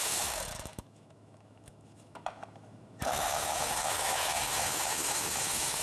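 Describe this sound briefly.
Cordless Milwaukee M12 electric ratchet with a 10 mm socket running in bursts, backing out ignition coil hold-down bolts.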